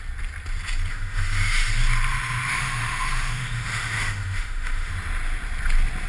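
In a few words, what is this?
skiing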